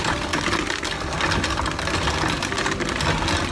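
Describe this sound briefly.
Antique hand-cranked cast-iron corn grinder milling dried corn: a dense, steady clattering crackle as kernels are crushed and fine meal pours out.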